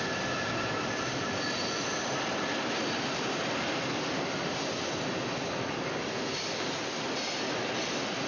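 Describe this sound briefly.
Freight cars of a mixed manifest train rolling across a steel truss bridge: a steady, loud rumble and clatter of wheels on rail, with thin high wheel squeals at times.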